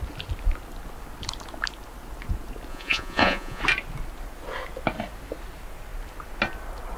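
Porcelain soup bowls knocking and clinking lightly as they are handled and set onto a metal serving tray, with one sharp knock about three seconds in.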